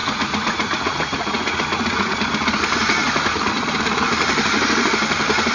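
Electric drill with a paddle mixer running fast in a tilted plastic 5-gallon pail, beating thick urethane coating with the steady churn of the paddle under the motor. It is breaking the settled sludge of the coating's part A into solution until no chunks are left, and gets a little louder about halfway through.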